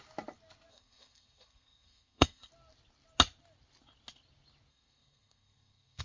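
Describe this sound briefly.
Shovel digging in stony soil.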